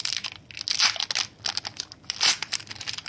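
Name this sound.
foil wrapper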